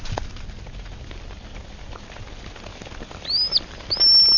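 A shepherd's whistled commands to a working sheepdog: a short high whistle, then a longer held one, then another short one starting at the very end. Before them, a steady rushing noise.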